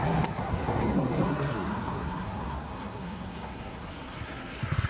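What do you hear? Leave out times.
Wind buffeting the microphone.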